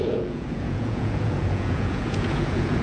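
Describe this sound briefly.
Steady car engine hum with road or traffic noise, holding an even level with no revving or sudden sounds.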